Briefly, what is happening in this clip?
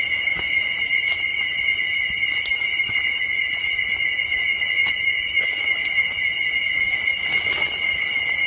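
Night insects calling: two continuous high trills at slightly different pitches.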